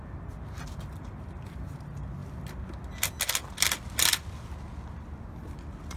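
Tool work in the engine bay of a Lexus LS400 V8: a quick cluster of five or so short, sharp, loud noises a little past the middle, over a low steady rumble.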